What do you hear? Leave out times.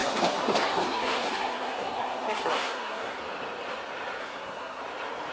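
Hankai Tramway Sakai Tram 1001, a low-floor articulated tram, passing close by and pulling away.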